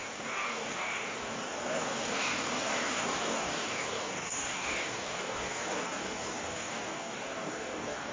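Street ambience under a steady high insect buzz, with a few short bird chirps and a box truck driving slowly past. A couple of sharp ticks come partway through, the louder one a little past the middle.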